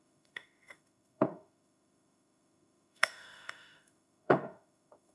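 A metal spoon clinking and scraping against a glass mixing bowl and a small dip cup as custard dip is scooped and spooned out. The sound is a handful of separate clicks and knocks spread about a second apart, one with a brief scrape after it.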